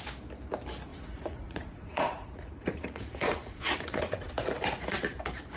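Cellophane wrap being torn off a perfume box, then the cardboard box and its paper insert being opened by hand: irregular crinkles and sharp crackles, the loudest about one and a half and three seconds in.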